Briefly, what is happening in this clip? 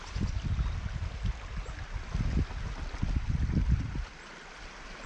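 Small river flowing steadily over a shallow riffle.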